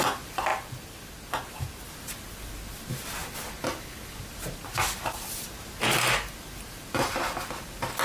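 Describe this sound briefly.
Knit fabric rustling and sliding on a tabletop, broken by small plastic clicks of Clover Wonderclips being snapped onto the seam edges, in irregular bursts.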